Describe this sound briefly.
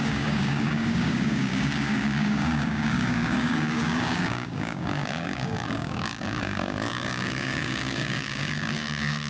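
Several racing quads (ATVs) with their engines revving hard as they race over the dirt track, the engine pitch rising and falling with the throttle.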